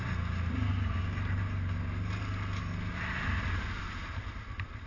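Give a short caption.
ATV engine running under way, its pitch rising and falling with the throttle.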